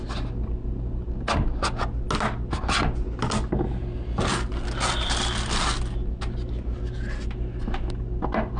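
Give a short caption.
Scattered knocks and clicks of black walnut dice-tower parts being handled and set down on a table.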